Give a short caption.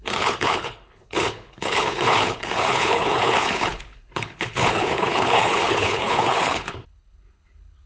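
Old wooden box-style hand coffee mill being cranked, its burrs crunching coffee beans in a long stretch of grinding noise.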